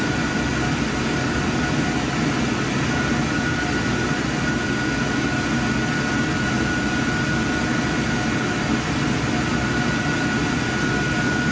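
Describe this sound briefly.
Steady running noise of IMAX 70mm projection-booth machinery, a constant whir and fan rush with a thin high whine over it that drops out briefly a few times.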